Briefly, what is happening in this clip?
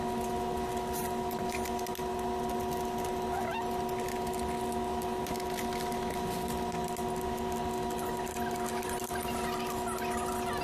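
Scattered clicks and small taps of screws and a screwdriver being worked on the plastic underside of a QSC TouchMix-16 mixer.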